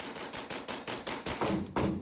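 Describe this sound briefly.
A suppressed FGC9 9mm carbine firing.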